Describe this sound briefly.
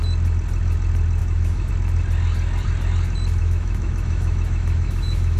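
Boat's diesel engine idling, a steady low rumble that holds evenly throughout.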